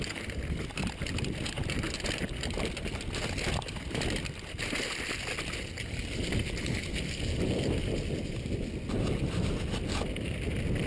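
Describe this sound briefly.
Wind buffeting the microphone and a downhill mountain bike's tyres rolling over a dirt trail, with scattered knocks and rattles from the bike over bumps.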